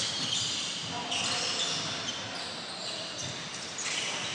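Basketball game on an indoor court: a ball bouncing on the floor amid players' voices and the general commotion of play, with short high-pitched sounds coming and going.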